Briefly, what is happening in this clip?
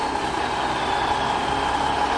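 Cummins N14 six-cylinder diesel of a crane truck running at raised speed to drive the crane hydraulics.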